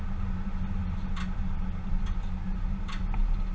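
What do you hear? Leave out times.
Tyne and Wear Metrocar running along the line, heard from inside: a steady low hum with scattered sharp clicks.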